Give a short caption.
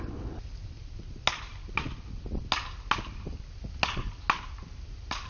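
A ball struck back and forth with beach paddle rackets in a rally.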